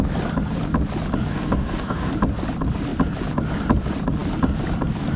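Kayak moving along at trolling speed: a steady low rumble with wind on the microphone, and light regular clicking about three times a second.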